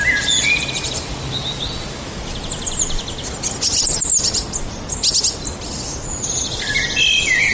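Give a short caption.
Several small songbirds singing in woodland, short chirping phrases overlapping one another.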